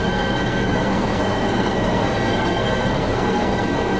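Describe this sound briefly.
Helicopter turbine engine and rotor noise heard on board in flight: a loud, steady drone with a constant high-pitched turbine whine over it.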